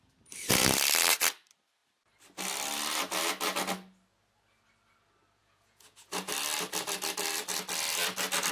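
Cordless drill driving wood screws through pine foot rails into a solid-wood tabletop, in three runs: a short, loud one about half a second in, then two longer ones with the motor's steady hum under the grinding of the screw biting into the wood.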